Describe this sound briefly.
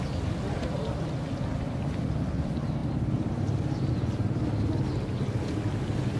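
Potato pakoras deep-frying in a wide karahi of oil over an open wood fire: a steady sizzle with faint crackles over a low rumble.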